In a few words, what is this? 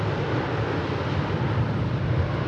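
jet engine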